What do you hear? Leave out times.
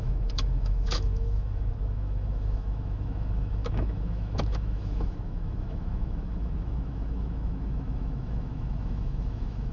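Urban street sound.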